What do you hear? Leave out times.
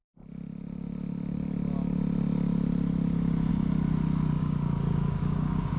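Motorcycle engine running while riding, with a steady low drone.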